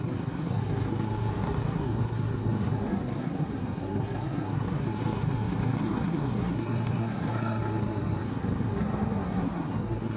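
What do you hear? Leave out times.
Motorcycle engine running steadily at road speed, with road noise.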